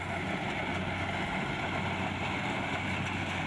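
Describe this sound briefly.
Kubota DC-70 Plus rice combine harvester running steadily while it cuts rice: its diesel engine and threshing machinery keep up a continuous hum.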